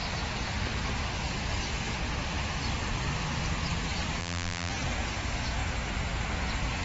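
Steady outdoor ambience: wind rumbling on the microphone over a low hum of distant traffic, with a few faint high chirps now and then.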